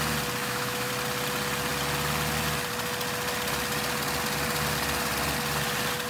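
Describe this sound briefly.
Lego vacuum engine (a shared-crank-valve inline-four run on vacuum-cleaner suction) running steadily while being shifted up through a 10-speed twin-stick transmission. Its low running note changes in steps several times as the gears are changed. A steady whine runs underneath.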